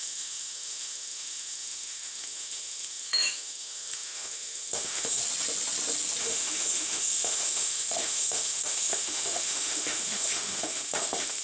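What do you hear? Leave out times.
Vegetables and egg sizzling steadily in hot oil in a metal kadai.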